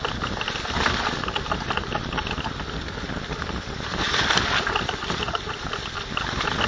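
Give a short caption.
Bicycle rolling fast over a rough dirt trail behind a running dog team: a continuous rumble of tyres and frame that swells and fades.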